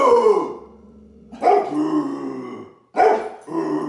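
A dog barking and growling several times: a drawn-out call that falls in pitch, then four shorter barks.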